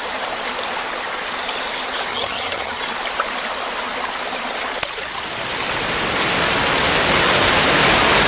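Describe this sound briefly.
Shallow stream running over bare rock, a steady rush of water.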